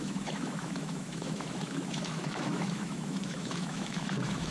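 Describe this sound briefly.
Scattered clicks and light splashing on the water around a small fishing boat.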